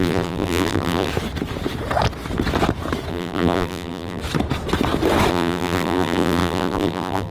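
A canvas rucksack being unpacked by hand: rustling fabric with irregular clicks and knocks from buckles and gear being handled, the sharpest knock about two seconds in.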